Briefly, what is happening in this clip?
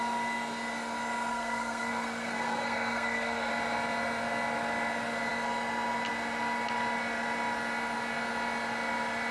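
Surface grinder's spindle motor and wheel running steadily, not cutting, a steady hum with a whine.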